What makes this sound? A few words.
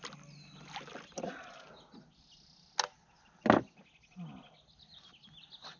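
boat knock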